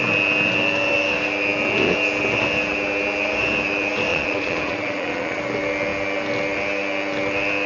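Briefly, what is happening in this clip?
Electric hand mixer running steadily on low speed, its beaters whisking cake batter of flour, butter, sugar, cocoa powder and eggs in a plastic bowl: a steady motor hum with a high whine over it.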